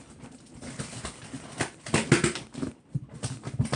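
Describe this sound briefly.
Cardboard shipping box being forced open by hand, with irregular tearing, scraping and rustling of the cardboard flaps and tape.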